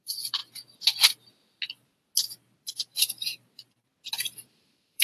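A small torn piece of thin sandpaper rubbed against a miniature paper mache figure and shifted in the fingers: a run of short, dry, scratchy strokes at an irregular pace, the loudest and longest near the end.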